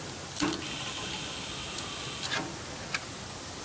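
A single sharp metal clank on a small wood stove about half a second in, with a faint ringing after it, then a softer knock and a light tick.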